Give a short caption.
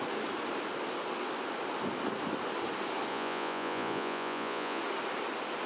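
Steady rush of ocean surf and moving seawater.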